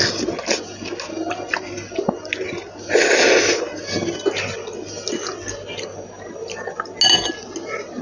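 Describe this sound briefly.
A person chewing a mouthful of instant ramen noodles.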